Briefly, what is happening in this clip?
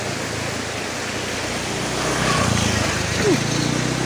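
Steady rushing of a shallow, rocky river.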